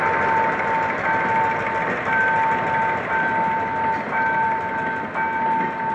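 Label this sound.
level crossing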